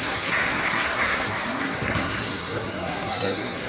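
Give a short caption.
A basketball game in a large, echoing gym: a basketball bouncing on the court floor as it is dribbled, among the voices of players and people on the sidelines calling out.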